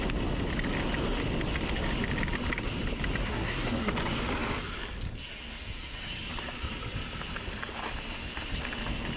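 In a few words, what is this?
wind noise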